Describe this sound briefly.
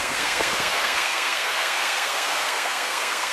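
Small waves washing onto a sandy beach.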